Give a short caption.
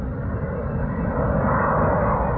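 F-35 fighter jet on approach with landing gear down. Its Pratt & Whitney F135 engine grows steadily louder as the jet nears, a rumble with a faint high whine above it.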